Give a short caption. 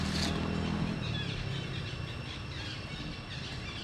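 Outdoor ambience.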